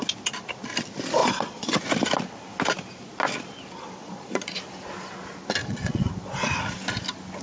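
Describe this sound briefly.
Loose rocks knocking and scraping as a wooden stick and a shovel prod among the stones, with boots shifting on rubble. Irregular sharp knocks, some in quick rattling runs.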